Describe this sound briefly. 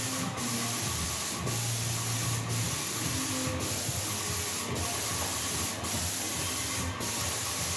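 Wagner 321 airless paint sprayer running.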